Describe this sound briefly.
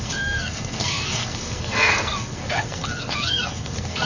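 Newborn cockapoo puppies squeaking.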